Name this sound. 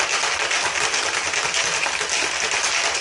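cocktail shaker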